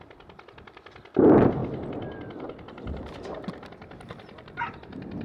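A distant explosion about one and a half seconds in, a sudden heavy blast that rolls and fades over the next second or so, over a faint fast, regular ticking. A short, higher-pitched call follows about four and a half seconds in.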